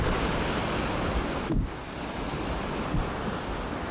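Fast river current rushing as a steady hiss where the water speeds up toward a small rapid, with a single sharp knock about halfway through and a fainter one near the end.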